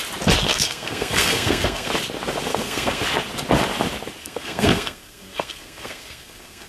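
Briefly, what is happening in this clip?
Gear being handled and clothing put on: scattered clicks and knocks of objects picked up and set down, with fabric rustling.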